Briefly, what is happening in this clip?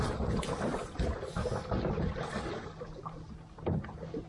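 Plastic pedal boat on the water: a run of irregular knocks and clunks from the hull.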